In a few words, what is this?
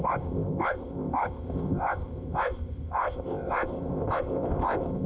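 dog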